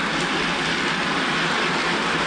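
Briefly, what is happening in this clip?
Model railway train running along the layout's track: a steady noise of its motor and wheels on the rails.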